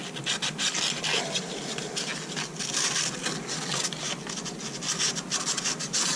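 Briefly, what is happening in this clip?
Irregular rubbing, scraping and small clicks of hands working metal parts around the pilot and thermocouple inside a steam boiler's burner compartment.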